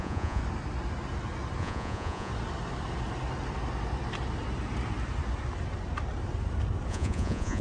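Steady low vehicle rumble, then a single heavy thump near the end as someone climbs into the pickup truck's cab.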